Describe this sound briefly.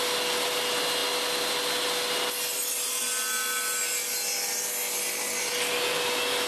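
A few wooden knocks.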